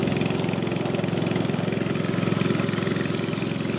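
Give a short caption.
Small boat engine running steadily as the narrow wooden boat cruises along the river.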